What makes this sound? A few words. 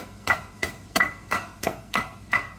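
hand saw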